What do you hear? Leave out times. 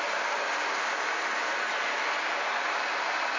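Electric coconut grater running steadily while pieces of fresh coconut meat are pressed by hand against its spinning grating drum.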